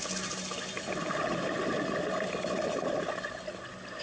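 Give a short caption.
Scuba diver breathing through a regulator underwater: hissing inhales alternating with bubbling exhales.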